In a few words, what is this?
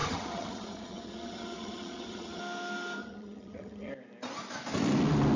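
car engine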